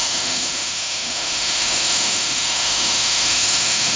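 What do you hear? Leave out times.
Sheep-shearing handpiece on a hanging drive shaft running steadily as it clips through the fleece on a ewe's belly.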